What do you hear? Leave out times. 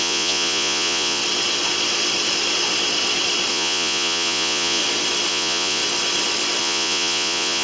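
Draught beer pouring from a kegerator tap.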